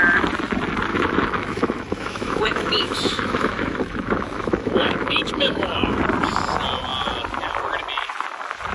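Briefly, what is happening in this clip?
A man and a woman talking over a steady rushing of wind on the microphone.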